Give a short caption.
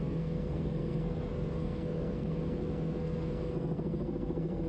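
Robinson R44 helicopter in cruise flight: its six-cylinder Lycoming piston engine and rotors make a loud, steady drone with a constant hum and a faint high whine, unchanging throughout.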